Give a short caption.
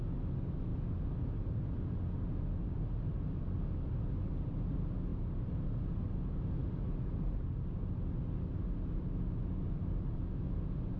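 Steady cabin noise of a BMW X5 E70 3.0d's straight-six diesel cruising at high Autobahn speed: engine, tyre and wind noise blended into one even, low rumble that holds level throughout.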